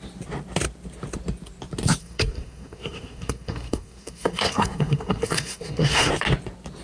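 Handling noise of a camera being moved over a workbench: scattered light clicks and knocks, the loudest about four and a half seconds in, and a brief rustle near the end.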